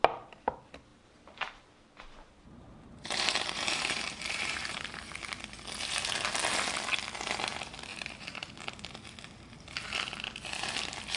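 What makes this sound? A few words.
hot oil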